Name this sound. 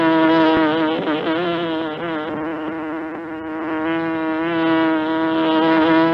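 insect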